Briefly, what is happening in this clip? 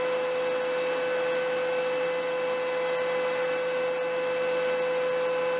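DeWalt benchtop thickness planer running as boards are fed through it: a loud, steady high whine over a rushing hiss.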